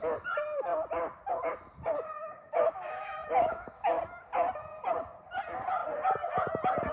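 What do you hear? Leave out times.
A pack of beagles baying as they run a rabbit.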